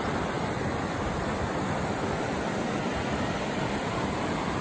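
Fast mountain river running over rapids: a steady rush of water.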